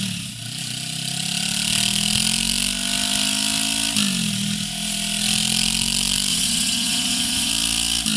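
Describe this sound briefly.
Honda CB500F 471 cc parallel-twin engine revved on a chassis dyno over a steady high hiss. First it makes one long climb and slow fall through the stock muffler.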